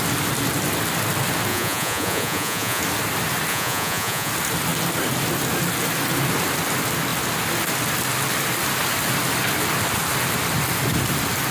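Steady rain falling and pattering on wet brick paving.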